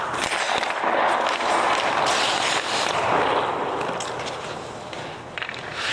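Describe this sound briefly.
Ice hockey skates scraping across the rink ice in long hisses, with a few sharp cracks of sticks striking pucks.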